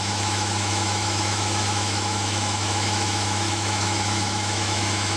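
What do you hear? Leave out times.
Drill press running steadily while a spinning carbide flow drill is pressed into a hardened steel file, friction-heating it red-hot to melt a hole through.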